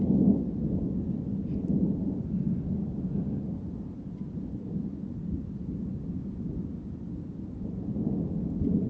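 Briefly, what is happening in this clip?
Distant thunder rumbling continuously, swelling and fading in slow rolling waves.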